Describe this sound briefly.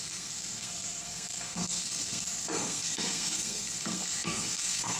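Sliced onion sizzling in hot oil in a nonstick frying pan, with a wooden spatula scraping and knocking against the pan as it is stirred.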